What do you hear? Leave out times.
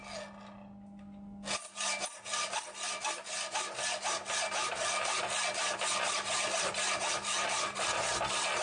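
Hand hacksaw cutting a steel rod held in a bench vice.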